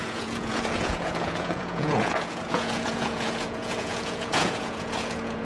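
Cardboard cereal box being pulled open and its plastic inner bag crinkled and torn, a run of rustling with several sharp cracks and rips. A steady low hum runs underneath.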